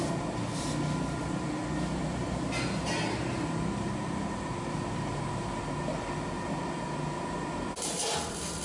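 A steady mechanical hum with a few faint knocks, then a loud hiss that starts suddenly about seven and a half seconds in.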